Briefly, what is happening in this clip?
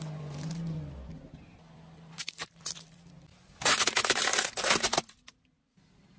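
Car tyre rolling over and crushing objects on asphalt.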